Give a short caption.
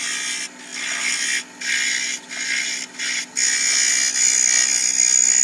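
Wood lathe running with a steady motor hum while a skew chisel cuts a spinning spindle of pale wood.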